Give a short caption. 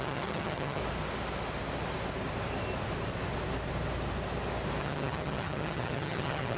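Steady roar of wind and sea washing between a pilot boat and a ship's hull, over a low rumble of the pilot boat's engines holding it alongside.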